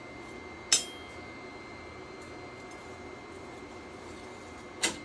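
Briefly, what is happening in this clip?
A mechanical power hammer forging a knife blade.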